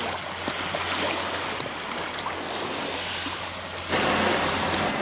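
Small sea waves lapping and washing over sand at the water's edge, with little splashes and trickles. About four seconds in, the sound cuts suddenly to a louder, steady rushing noise.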